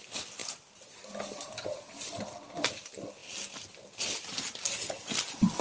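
Leaves, bamboo stems and twigs rustling and crackling in irregular bursts as people push through dense undergrowth on foot.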